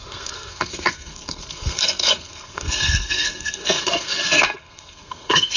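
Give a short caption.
Fired clay bricks being lifted from a stack and set down on dry ground: irregular clinks, knocks and scrapes of brick on brick.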